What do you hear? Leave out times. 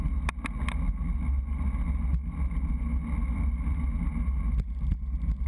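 Steady, loud wind and road rumble on a bicycle-mounted action camera as the road bike rolls along a paved path.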